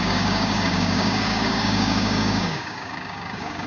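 Backhoe loader's diesel engine working hard and steady at high revs while the front bucket pushes into a soil pile. About two-thirds of the way through, the revs fall away and it settles to a lower, quieter note.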